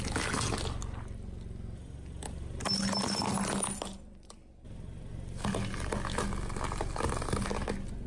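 Car tyre rolling over and crushing brittle objects: repeated bursts of crunching and cracking over the steady hum of the car's engine. The sound drops out briefly about halfway through, then the crushing starts again.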